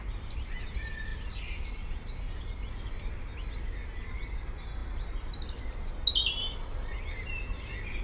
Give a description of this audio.
This is a memorial to the men of BAB21 who lost their lives here in 1944 from bombing by the American Airforce. The men were all prisoners of war in this work camp and must have dreamed of England and sounds like these.